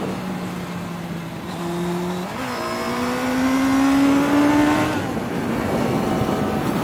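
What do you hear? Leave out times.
Suzuki Bandit 600's inline-four engine pulling the bike two-up through a run of bends, heard over a steady rush of wind and road noise.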